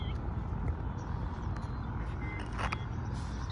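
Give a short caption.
Birds chirping over a steady low outdoor rumble.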